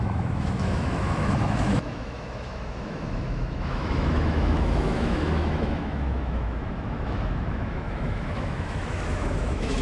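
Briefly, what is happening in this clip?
Road traffic: cars, vans and minibuses passing close by one after another, each swelling and fading over a steady rumble.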